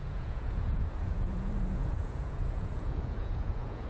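Low, steady rumble of a rear-engined jet aircraft's engines as it rolls along the runway, heard from far off.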